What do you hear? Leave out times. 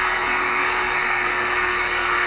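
Corded reciprocating saw starting up and running steadily at one constant motor pitch, its blade cutting through the metal fastenings and hurricane bracket that hold a deck board to the house wall.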